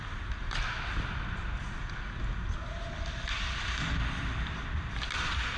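Ice skate blades carving and scraping the ice: three long hissing scrapes, each beginning with a sharp bite of the edge, about a second and a half, three, and five seconds in, over a steady low rumble.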